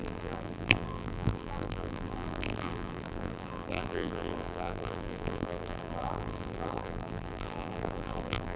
King Soopers, and Arapahoe - Grocs
CO, USA